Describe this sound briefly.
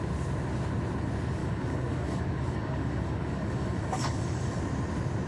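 Cummins ISL9 diesel engine of a NABI 40-SFW transit bus heard from on board, running steadily.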